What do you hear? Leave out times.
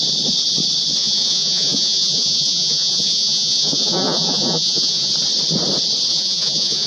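A steady, high-pitched chorus of insects droning without a break, with footsteps on the trail underneath.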